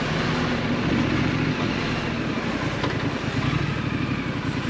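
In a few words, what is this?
motorcycle engine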